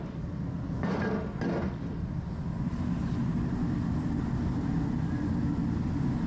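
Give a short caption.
Scrap metal clanking as aluminium wheels and a bucket of scrap pieces are set down on a steel floor scale.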